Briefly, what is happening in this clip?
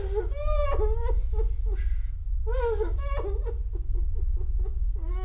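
A woman whimpering and sobbing in short, high, wavering cries, with a steady low hum underneath.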